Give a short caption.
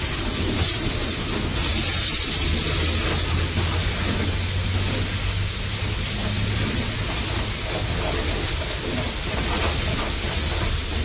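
High-pressure water jet hosing down the mud-caked crawler track and metal panels of a rice combine harvester: a steady spraying hiss.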